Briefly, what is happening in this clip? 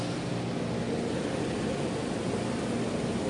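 Belanger automatic car wash tunnel equipment heard from inside the car's cabin. It makes a steady mechanical hum with a few held low tones, along with water and spray hitting the car.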